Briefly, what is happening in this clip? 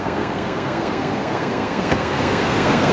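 Whitewater rapids rushing around an open canoe as it runs down into the waves of a drop, getting steadily louder as the boat enters the whitewater.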